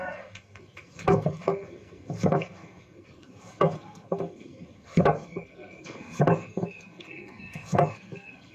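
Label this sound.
cleaver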